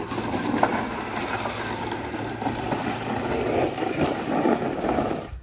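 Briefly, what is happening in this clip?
Plastic blade of a homemade electric snow pusher scraping over wet concrete and shoving slush, with occasional knocks and a low steady hum in parts, broken off abruptly several times.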